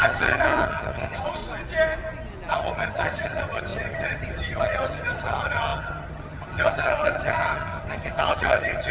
Ketagalan Boulevard, Taipei - Protest
Protest, Sony PCM D50 + Soundman OKM II
18 August 2013, ~20:00